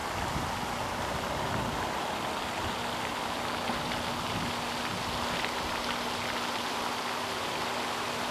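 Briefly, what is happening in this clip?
A steady rushing noise, even and unbroken, with a faint low hum underneath.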